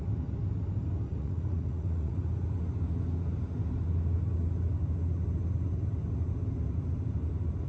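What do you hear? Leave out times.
Steady, loud low drone of a Bombardier Dash 8 Q400's Pratt & Whitney PW150A turboprop and six-bladed propeller, heard inside the passenger cabin beside the propeller in flight.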